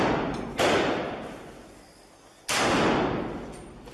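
Two gunshots fired inside a building, about 0.6 s in and 2.5 s in, each followed by a long reverberating decay. The tail of another shot fired just before is still dying away at the start.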